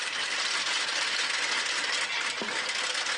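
Macadamia nut dehusker running with a dense, steady mechanical rattle as whole nuts in their green husks are fed in and stripped of the leathery outer husk.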